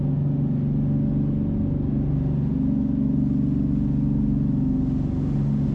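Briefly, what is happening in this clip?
A 48-foot fishing boat's engine running steadily underway, a constant low drone with a few steady pitched tones over a rumble.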